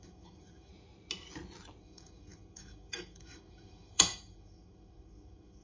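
Metal spoon scraping and clinking against a pot of jam-soaked cookies: a few light scrapes, then one sharp clink about four seconds in.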